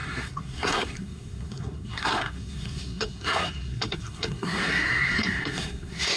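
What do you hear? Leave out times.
A rod and reel being worked against a heavy fish from a small aluminium boat.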